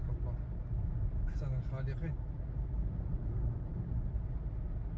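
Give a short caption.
Steady low rumble of a car's engine and tyres heard from inside the cabin while driving along an open road.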